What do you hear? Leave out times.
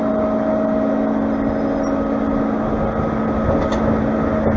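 Tractor engine running steadily while a dump trailer tips out the last of a load of dirt.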